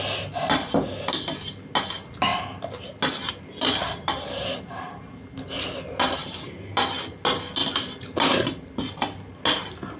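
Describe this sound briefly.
Metal spoon scraping and clinking against a stainless steel plate, scooping up the last of the noodle sauce.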